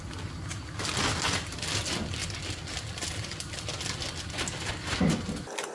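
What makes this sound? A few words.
boiling water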